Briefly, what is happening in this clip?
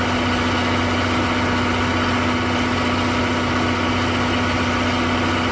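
The underfloor DMF15HZ-G diesel generator engine of a JNR 14-series Suhafu 14 passenger car running steadily at constant speed, making the train's service power for air-conditioning and lighting. It gives an even, loud drone with a strong steady hum and no change in pitch.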